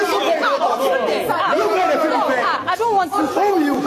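Several people talking over one another at once in a group argument, voices tangled together with no single speaker standing out.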